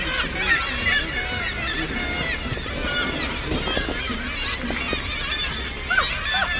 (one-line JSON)
{"title": "Svalbard, Svalbard and Jan Mayen - Pyramiden Пирамида", "date": "2011-08-28 14:37:00", "description": "Pyramiden is a russian mining town which once had a population of over 1,000 inhabitants, [1] but was abandoned on 10 January 1998 by its owner, the state-owned Russian company Arktikugol Trust. It is now a ghost town. Within the buildings, things remain largely as they were when the settlement was abandoned in a hurry. The place is about to re-open as a turist attraction. I went on a boat trip to Pyramiden and because the danger of polar bears, I had to stick to the group and there were no time for recordings. These recordings are from outside the Wodka bar at the Hotel, where thousends of Kittiwakes had sqatted one of the abandonned buildings.", "latitude": "78.68", "longitude": "16.45", "timezone": "Arctic/Longyearbyen"}